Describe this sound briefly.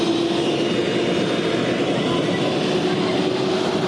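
Hyundai crawler excavator's diesel engine running steadily: a constant drone with an even hum and no knocks or impacts.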